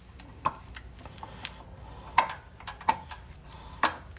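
Scattered sharp metal clicks and taps, about five in four seconds, as the new oil pump with its pickup screen is handled up into place against the underside of a small block Chevy 350.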